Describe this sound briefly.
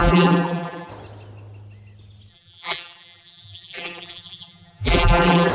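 Shotgun shots at flying clay targets.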